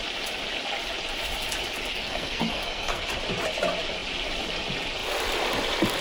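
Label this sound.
frying food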